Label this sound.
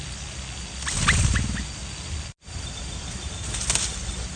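bird wings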